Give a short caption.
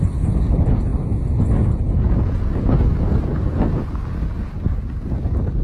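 Wind buffeting the microphone on a fast ski run, with skis hissing and scraping over the snow through repeated turns.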